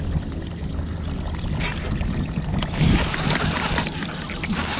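Low, steady rumble of a fishing boat sitting on the lake, with wind on the microphone, a faint hum in the first couple of seconds and a brief louder rush about three seconds in.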